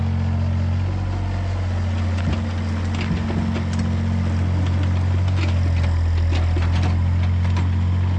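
Yanmar ViO mini excavator's diesel engine running steadily at idle, a little louder from about five seconds in, with scattered sharp clicks and knocks.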